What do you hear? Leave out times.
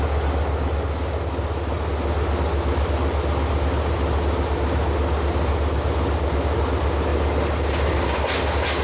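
CFR 060-DA (LDE2100) diesel-electric locomotive's Sulzer engine running with a steady low rumble.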